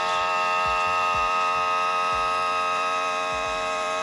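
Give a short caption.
Power trim and tilt motor of a Honda BF250 outboard running as the engine is lowered, a steady electric whine.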